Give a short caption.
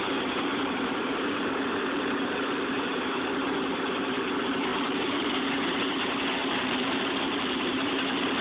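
A loud, steady engine drone with a low hum, unchanging throughout.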